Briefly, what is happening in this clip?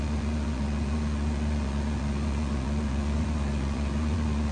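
Cessna 172SP's four-cylinder Lycoming engine and propeller drone steadily in cruise, heard inside the cabin.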